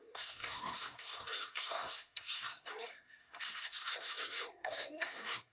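A metal spoon scraping roasted masala out of a steel kadhai: quick rasping scrapes of metal on metal, in two runs with a short pause about halfway.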